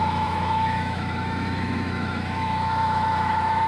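Honda 4514 riding mower's liquid-cooled engine running steadily, a steady whine sitting over the engine note, in its first run after five to six months of sitting unused.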